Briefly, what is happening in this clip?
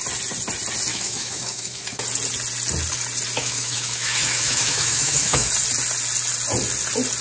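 Salmon fillets sizzling in hot olive oil and butter in a stainless steel pan.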